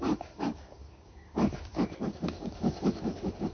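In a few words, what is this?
bee smoker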